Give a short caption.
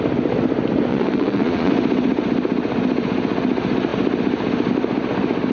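Steady, unchanging engine drone, most likely a boat's motor running at constant speed.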